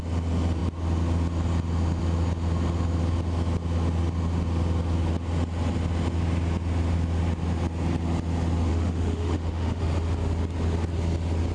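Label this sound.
airplane engine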